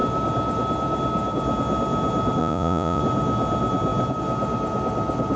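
Helicopter rotor and turbine engine noise: a steady low drone with a constant high whine over it.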